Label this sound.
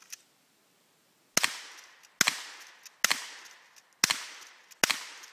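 shotgun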